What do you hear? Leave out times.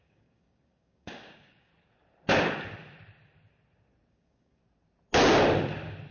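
Rifle shots on a range.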